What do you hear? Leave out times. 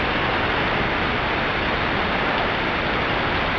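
Rain falling steadily on a wet cobbled street, a dense, even hiss.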